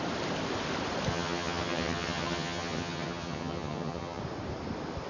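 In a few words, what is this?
sea waves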